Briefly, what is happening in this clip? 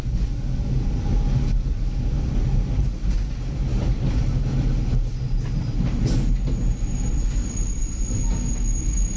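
Inside a diesel railcar: the rumble of wheels on rail as the train slows.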